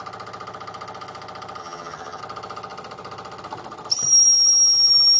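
Jensen Model 70 toy steam engine running fast with a rapid, even chuff. About four seconds in, its steam whistle sounds a loud, high, steady note that jumps higher in pitch near the end, with a burst of hiss.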